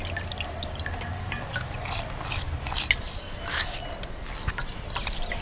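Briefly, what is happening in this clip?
Milky liquid dripping and trickling through a stainless steel colander into a steel bowl as hands squeeze wet pulp, in many small scattered drips and ticks.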